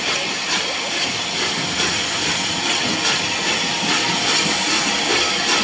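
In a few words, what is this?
steam train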